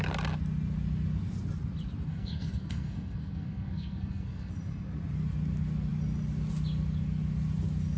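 A steady low hum throughout, with a few short, faint bird chirps.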